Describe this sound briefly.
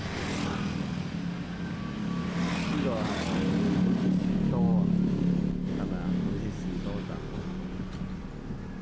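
Engine hum and road noise heard inside a moving car's cabin.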